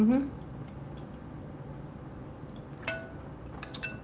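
A metal spoon clinking against a glass bowl: one sharp ringing clink about three seconds in, then a few lighter clinks near the end.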